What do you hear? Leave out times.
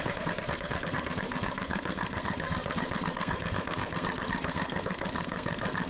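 Retrol HM01 single-cylinder four-stroke model engine running steadily, a rapid, even mechanical clatter.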